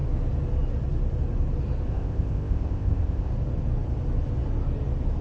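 Steady low rumble and noise on the deck of a car ferry underway, with a faint steady hum in it.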